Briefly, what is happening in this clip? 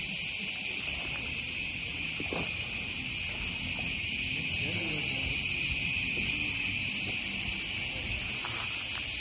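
A dense, unbroken chorus of insects buzzing at a high pitch.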